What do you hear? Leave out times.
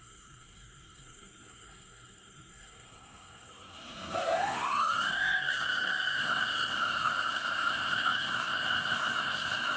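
Siren firework, a ground fountain (anar) with a built-in whistle.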